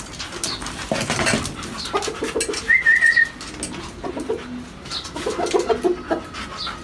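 Pigeons cooing softly several times, with a clatter about a second in and a short high whistle about three seconds in.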